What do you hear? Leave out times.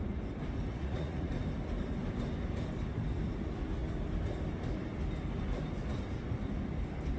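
Vande Bharat Express electric train running past at close range.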